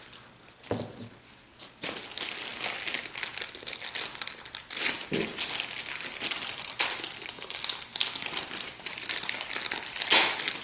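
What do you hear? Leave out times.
Thin plastic wrapping crinkling and rustling as it is worked off a plush doll's hands, in long stretches with brief lulls.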